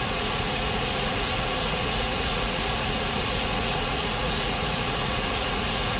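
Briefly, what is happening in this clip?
John Deere 4040 tractor's six-cylinder diesel engine running steadily, driving a grain auger that carries shelled corn from a dump truck's hopper up into a grain bin.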